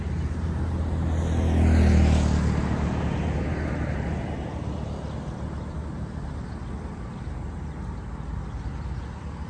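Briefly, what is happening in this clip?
Road traffic.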